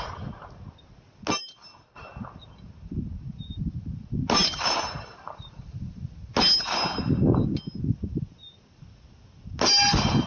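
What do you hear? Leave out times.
Glock 27 pistol firing .40-calibre rounds at steel plates.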